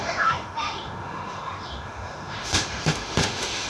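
Three quick punches landing on a hanging heavy bag: sharp thuds about a third of a second apart, starting about two and a half seconds in.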